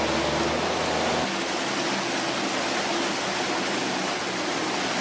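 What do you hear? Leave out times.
Rushing floodwater making an even, steady hiss.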